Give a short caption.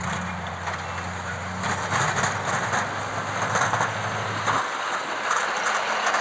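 Duramax LB7 6.6 L diesel engine of a Silverado 3500 dually working while it pushes snow with a V-plow.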